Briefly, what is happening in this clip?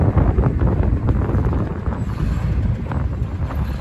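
Off-road vehicle crawling over rough, rocky desert ground, its low rumble mixed with crunching and rattling, while wind buffets the microphone.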